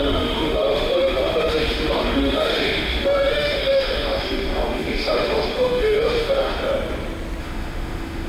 würzburg, main station, announcements - würzburg, hauptbahnhof, gleisansagen
gleisansagen am würzburger hauptbahnhof
project: social ambiences/ listen to the people - in & outdoor nearfield recordings
hier - bahnhof ambiencen
24 April